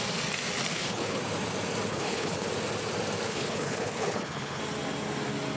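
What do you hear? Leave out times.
Engines of farm machinery at work in the field, cut together from several shots: a New Holland combine harvesting maize, a tractor with a loader wagon picking up grass, and a New Holland tractor.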